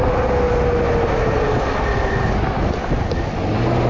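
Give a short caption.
Rize Blade 2 e-bike under way.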